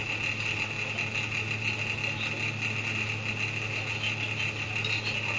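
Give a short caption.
A steady machine hum with a high, even hiss above it, like a small motor or fan running.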